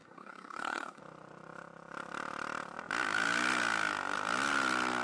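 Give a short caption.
Single-cylinder four-stroke engine of a Kawasaki 450 dirt bike with a Timbersled snow-bike kit, revving up and down as it rides through powder, with repeated rushes of noise over it.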